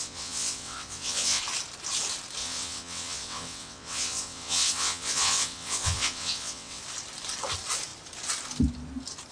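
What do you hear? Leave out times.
Disposable plastic gloves crinkling and rustling in uneven bursts as hands roll and press rice-cake dough into long ropes on a silicone mat.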